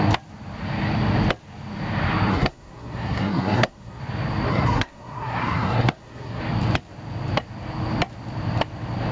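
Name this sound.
shovel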